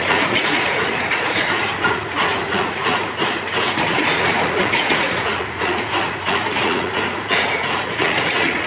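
Loud, steady workshop machinery noise with a rattling clatter, over a low electrical hum that fades briefly around the middle, from an induction forging machine heating steel rods in its coil.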